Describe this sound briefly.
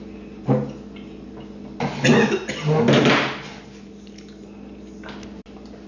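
Steady low hum.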